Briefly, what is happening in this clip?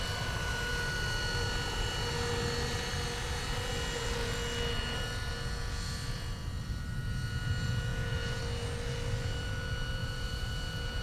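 Minicopter Heli-Baby electric model helicopter, driven by a Plettenberg electric motor, flying: a steady high motor whine over the low rumble of the rotors. The pitch slides slowly up and down as it moves about.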